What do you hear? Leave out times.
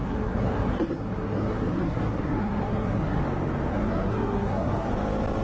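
Bajaj Pulsar single-cylinder motorcycle engine under way on a highway.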